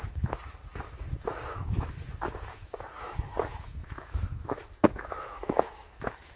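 Footsteps of a hiker walking on a dirt forest trail, faint, about two steps a second.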